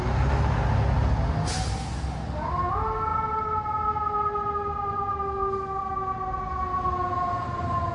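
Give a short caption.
Fire engine pulling out on a run, a 2015 KME Severe Service Predator pumper: diesel rumble and two short sharp hisses.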